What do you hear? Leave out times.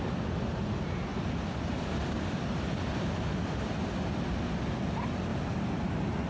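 Ocean surf breaking and washing on a sandy beach as a steady rushing noise.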